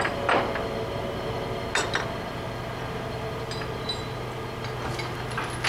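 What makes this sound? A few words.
metal hardware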